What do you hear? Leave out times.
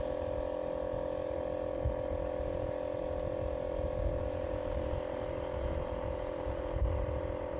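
Air compressor running steadily with a constant whine, pressurising the air-cannon launcher of a compressed-air rocket.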